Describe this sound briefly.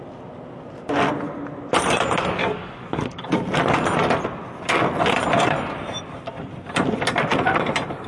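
Loud, irregular metallic clanking and rattling in quick clusters, with one sharp bang later on, over a steady low hum.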